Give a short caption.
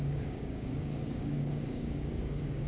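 Outdoor ambience: a steady low hum like distant traffic, with faint high bird chirps now and then.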